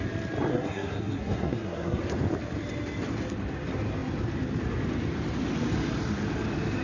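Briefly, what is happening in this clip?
Motorcycle engine running steadily close by, a continuous low rumble with road and wind noise, and faint voices in the background.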